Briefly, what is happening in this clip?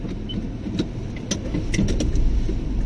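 Car driving, heard from inside the cabin.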